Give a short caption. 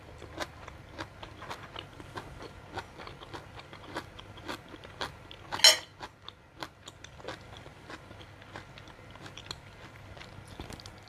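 A person chewing mouthfuls of blanched sea kale leaves with chilli paste.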